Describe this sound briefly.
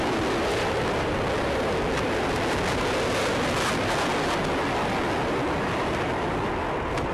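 Loud roar of F/A-18 Hornet jet fighters flying past in formation.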